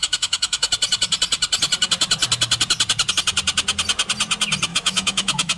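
Oriental dollarbird calling in a fast, unbroken chatter of evenly spaced notes, about ten a second.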